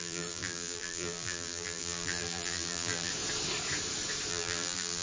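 Model Engineer beam engine running slowly, its motion giving a regular light ticking about three times a second over a steady hiss. The ticks fade away in the second half while the hiss grows a little louder.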